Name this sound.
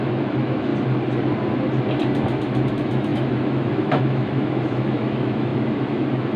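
fan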